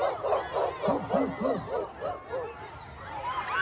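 Voices making quick repeated bark-like syllables, about three to four a second, dying away about two and a half seconds in.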